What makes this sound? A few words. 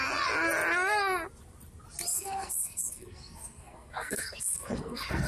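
baby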